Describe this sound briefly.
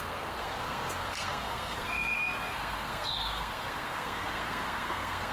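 Steady road-traffic noise, a vehicle passing that slowly swells and eases.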